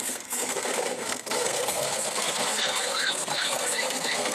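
Empty plastic bottles and jugs clattering and crinkling as Belgian Malinois puppies scramble through a tub full of them, with short high squeaks starting about two and a half seconds in.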